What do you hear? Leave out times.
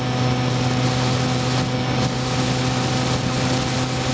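Skywalker RC plane's electric motor and propeller whining steadily over rushing air, picked up on board.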